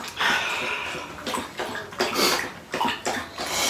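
A faint slurping sip of sangria from a small metal measuring cup, followed by a few soft clicks and knocks.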